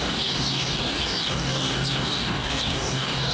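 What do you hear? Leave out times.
A foraging flock of house sparrows and common grackles, a dense, continuous chatter of short chirps and calls with no breaks.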